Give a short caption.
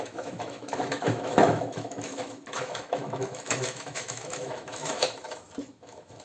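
Hands handling wires and small parts inside a hollow 3D-printed plastic wing fuselage: irregular rustling, clicking and tapping.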